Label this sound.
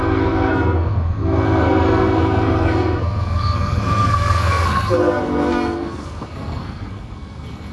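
train horn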